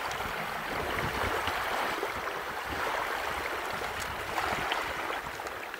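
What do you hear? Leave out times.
Small waves lapping and washing on a sandy shore, a soft, uneven rush of water.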